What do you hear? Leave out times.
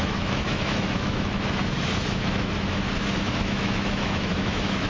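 Twin outboard motors running at cruising speed, with water rushing along the hull and heavy wind buffeting the microphone.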